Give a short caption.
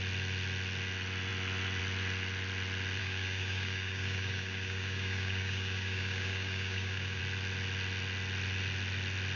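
Parajet V3 paramotor's two-stroke engine and propeller running at a steady speed.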